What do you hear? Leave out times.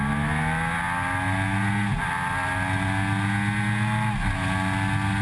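Triumph Daytona 675's three-cylinder engine at full throttle, climbing through the gears with a sharp drop in pitch at each upshift.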